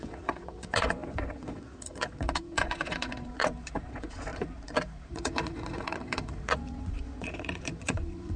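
Sharp metallic clicks and clinks of screws, hardware and a screwdriver against a slotted binding mounting plate on a ski, coming quickly and irregularly throughout.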